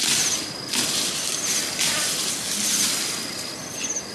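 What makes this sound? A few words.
footsteps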